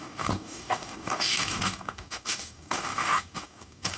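Pages, plastic sheet protectors and folders in a ring binder being flipped and handled: a string of paper rustles and sharp clicks.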